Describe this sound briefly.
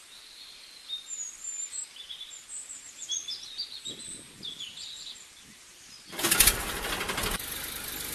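Small birds chirping, many short high calls over a light outdoor hiss.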